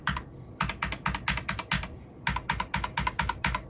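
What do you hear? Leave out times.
Typing on a Keychron K8 mechanical keyboard with Gateron Red switches.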